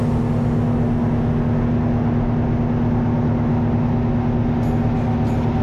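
Fishing boat's engine running steadily under way: an even hum with a strong unbroken tone over a rushing noise.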